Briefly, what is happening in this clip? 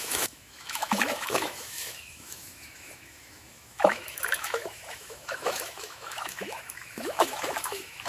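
Hooked trout splashing at the surface of a shallow river in irregular bursts.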